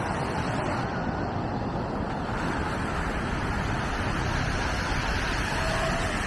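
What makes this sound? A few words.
wind and surf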